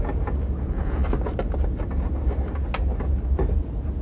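Plastic sunroof trim being pressed back into place on a Subaru Forester's headliner: scattered light clicks and taps over a steady low hum.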